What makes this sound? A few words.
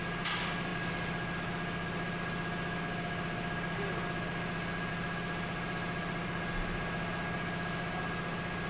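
machine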